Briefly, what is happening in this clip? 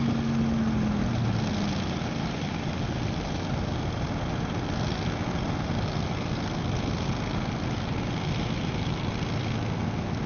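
A steady rushing noise throughout.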